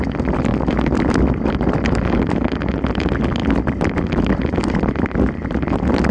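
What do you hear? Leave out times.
Wind buffeting the microphone, with many sharp clicks and rattles throughout and several louder gusts.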